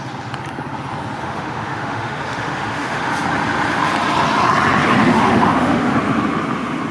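A road vehicle passing by, its engine and tyre noise swelling to a peak about four and a half seconds in and then fading.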